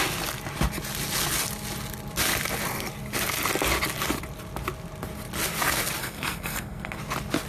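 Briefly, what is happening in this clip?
A utility knife slitting packing tape and cutting plastic bubble wrap, with cardboard box flaps pulled open and bubble wrap crinkling and rustling as it is handled. Irregular tearing and rustling comes and goes, with a few sharp clicks.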